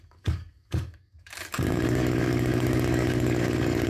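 Maruyama MKF330 33cc two-stroke brush cutter engine being pull-started: three quick pulls of the recoil starter cord, then the engine catches about one and a half seconds in and runs steadily. Primed and choked beforehand, it starts easily.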